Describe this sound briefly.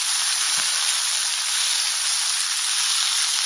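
Pieces of meat sizzling in a cast iron pan over campfire embers: a steady frying hiss.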